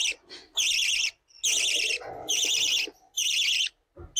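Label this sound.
budgerigar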